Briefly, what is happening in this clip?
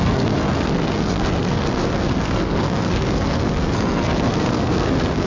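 Steady wind noise buffeting the microphone of a BMW S1000XR motorcycle riding at speed, with the bike's running sound buried underneath it.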